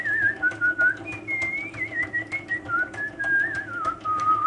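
A person whistling a wandering tune with held, wavering notes, over the steady hum and rapid regular clicking of a honey extractor spinning comb frames in its metal drum.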